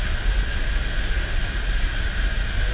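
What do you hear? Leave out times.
Steady hiss of an artificial underwater leak picked up by a hydrophone, with a low rumble beneath and a few faint, irregular low knocks.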